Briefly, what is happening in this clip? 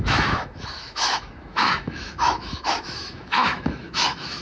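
A man panting hard from exertion: a string of sharp, forceful breaths and gasps in quick succession.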